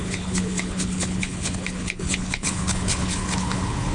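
Kitchen knife slicing an onion on a wooden chopping board: a quick run of short, crisp taps, about five or six a second, as the blade cuts through onto the wood. A steady low hum runs beneath.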